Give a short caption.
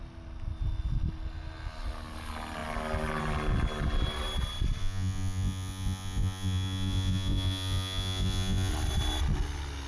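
Electric RC helicopter, an S four Concept with a Scorpion 4025-890 brushless motor on 6S, in flight: main rotor blades swishing with a steady motor and gear whine.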